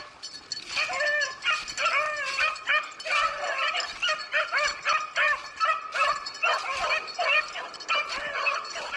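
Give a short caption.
Several beagles baying in a rapid, overlapping chorus of short, yelping cries while running a rabbit's scent trail.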